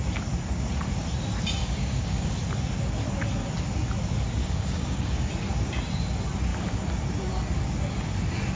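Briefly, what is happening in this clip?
Outdoor ambience.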